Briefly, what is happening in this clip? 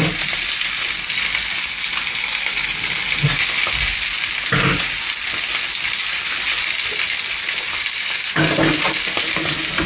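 Salmon fillets sizzling in hot oil in a frying pan, a steady high hiss. A few short knocks and scrapes come from a wooden spoon stirring sauce in a small saucepan.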